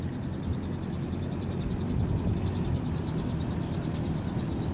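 A minivan driving past on a wet road, its engine and tyre noise growing louder about one and a half seconds in.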